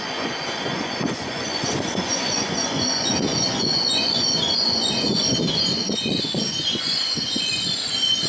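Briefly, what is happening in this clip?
Renfe electric multiple unit passing close at low speed.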